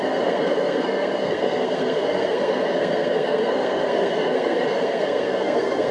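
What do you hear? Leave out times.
Liquid-fuel backpacking stove, fed by a pressurized red fuel bottle, burning steadily under a pot with an even, unbroken hiss.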